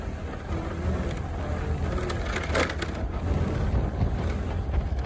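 Wind buffeting the microphone of a moving vehicle, a steady low rumble with a brief burst of crackling about two and a half seconds in.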